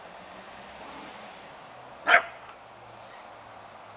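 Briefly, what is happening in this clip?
A dog barking.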